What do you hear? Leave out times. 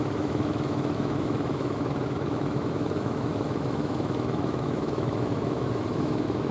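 Steady drone of a fishing boat's engine running at an even pitch, over the wash of the surf.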